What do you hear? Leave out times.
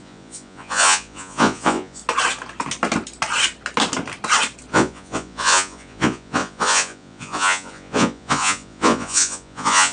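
Shrink-wrapped cardboard trading-card boxes being handled and shifted on a table, with many short taps and clacks. Later, plastic shrink wrap crackles as it is torn off a box.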